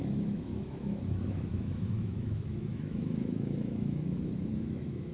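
Steady low rumble of slow-moving car traffic on a wet street, cars idling and creeping in a jam.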